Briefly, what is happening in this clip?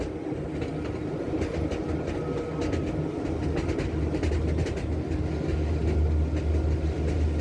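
Appenzeller Bahnen metre-gauge electric train running along the line, heard from an open carriage window.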